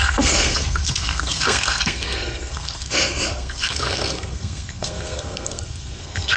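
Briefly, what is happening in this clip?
Water trickling and splashing in a gold-panning batea as it is worked, in short, irregular splashes.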